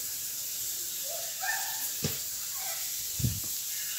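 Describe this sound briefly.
Wooden spoon stirring chicken and onion in a non-stick frying pan. Two soft knocks of the spoon against the pan stand out.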